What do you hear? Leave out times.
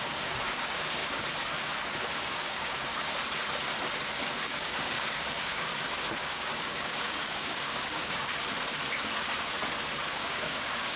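A steady, even rushing noise throughout, with a few faint taps from a knife cutting squid on a plastic cutting board.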